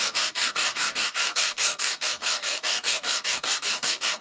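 A strip of 60-grit abrasive cloth pulled back and forth around a metal sleeve clamped in a vise makes a fast, even rasping of about five strokes a second. The sleeve is being sanded down by about half a millimetre because it binds where it should fit.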